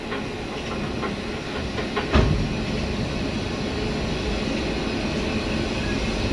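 Passenger train carriage rolling along the track: steady rumble of wheels on rail, a few light clicks and one sharp clack about two seconds in, as the wheels pass over rail joints.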